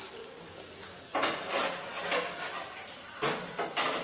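A series of sharp, irregular knocks or clanks, each trailing off over about half a second, with a cluster of about three in the middle and three more near the end.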